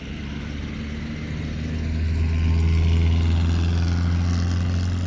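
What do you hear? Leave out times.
A car passing on the road.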